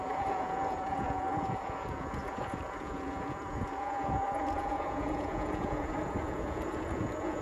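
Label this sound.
e-bike motor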